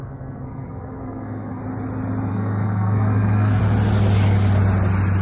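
A motor vehicle passing on the road, its engine hum and tyre noise growing louder to a peak a little past the middle and then fading. The audio cuts out for an instant near the end.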